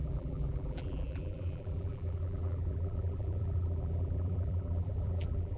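Car engine idling steadily while the car stands still in a traffic jam, a low even hum heard from inside the cabin, with a few light clicks.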